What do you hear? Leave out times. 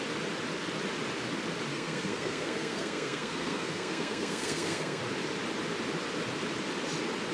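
Mountain stream rushing steadily.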